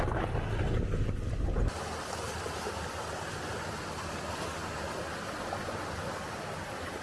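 A pickup truck driving through a shallow rocky creek, its engine running low and heavy under the splash of water, for about two seconds. Then a sudden cut to the steady rush of water pouring down a small waterfall over rock.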